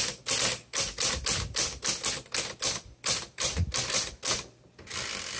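A 1969 Smith Corona Classic 12 manual typewriter being typed on at a steady pace, about four sharp keystrokes a second. About four and a half seconds in, the typing stops and the carriage is pushed back, giving a brief steady rasp.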